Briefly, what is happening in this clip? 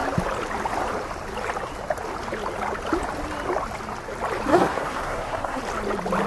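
Small lake waves lapping on a sandy shore: a faint, irregular run of soft splashes.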